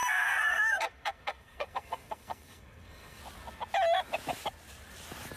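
A gamecock crowing: the crow is held on a high note and ends with a falling note within the first second. Then comes a run of short, sharp clicks and, about four seconds in, a brief call.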